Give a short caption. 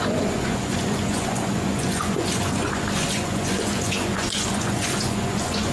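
Wet eating sounds as fingers squish and mix rice with chicken and egg curry on a steel plate, with scattered small smacks and clicks.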